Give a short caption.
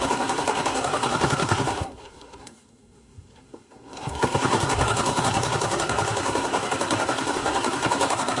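Electric sewing machine with a walking foot stitching through the many layers of a quilted hot pad.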